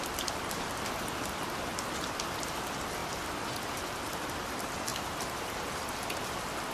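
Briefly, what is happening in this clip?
Steady rain: an even hiss with many scattered sharp ticks of single drops striking.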